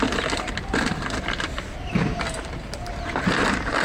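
Woven plastic sack rustling and crinkling in short bursts as it is handled, over a steady background hiss.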